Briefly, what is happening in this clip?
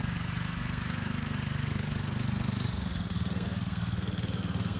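An engine running steadily with a fast, even pulse.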